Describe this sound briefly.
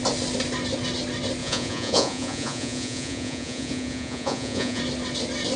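Fried rice sizzling in a wok while it is stir-fried, the metal ladle repeatedly scraping and clanking against the wok. A steady low hum runs underneath.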